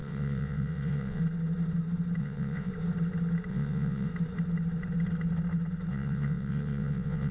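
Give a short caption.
Ultralight flying boat's engine running steadily as the craft taxis across the water: an even, loud, low drone with no change in pitch.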